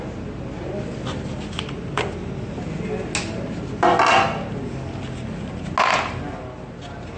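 Small sharp clicks from a wire stripper working on electrical cable ends, then two louder clattering knocks about four and six seconds in, over a low steady hum.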